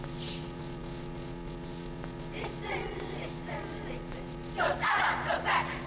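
Steady electrical mains hum. A faint voice about two and a half seconds in, then, about four and a half seconds in, a choral speaking group of schoolgirls calls out a few loud syllables in unison.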